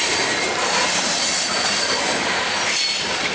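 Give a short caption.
Freight train hopper cars rolling past close by: a steady rattle and rumble of steel wheels on the rails, with repeated clicks as the wheels cross rail joints.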